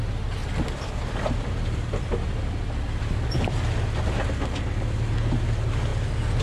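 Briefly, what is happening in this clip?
Jeep engine running at low speed with the rumble and crunch of tyres crawling over a rocky dirt trail, heard from a camera mounted low on the body. The engine rumble rises and falls in steps as the throttle changes, with occasional knocks from the rough ground.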